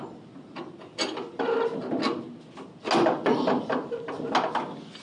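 Metal clinks and knocks of a hand tool working on a steel pulley hub while a bearing is being taken out, with an irregular string of sharp strikes, the loudest about three seconds in.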